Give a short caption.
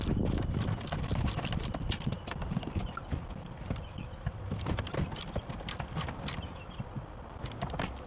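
Hand tools clicking and knocking against the parts around a Kawasaki jet ski's handlebars as a corroded, stuck part is worked loose: irregular sharp clicks and taps.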